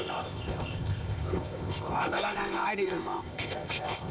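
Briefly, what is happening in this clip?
People talking over a steady low rumble of market noise.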